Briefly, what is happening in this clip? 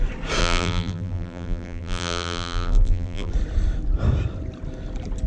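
Water slapping against a Hobie fishing kayak's hull during a long tarpon fight.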